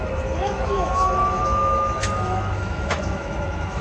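Dubai Metro train running into a station, heard from inside the car: a steady low rumble with a high motor whine that rises slightly in pitch, and two sharp clicks near the middle and end.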